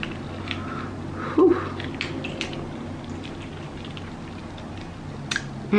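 King crab leg meat being pulled from its shell by hand, giving scattered light clicks and crackles of shell. A brief voiced murmur comes about one and a half seconds in and again near the end.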